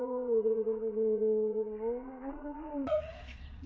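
A woman's long, drawn-out cry of disgust, held on one pitch and rising slightly at the end, after biting into an Oreo filled with toothpaste. It cuts off suddenly about three seconds in.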